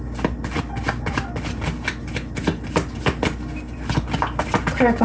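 A tarot deck being shuffled by hand: a quick, irregular run of card clicks and snaps, starting about half a second in.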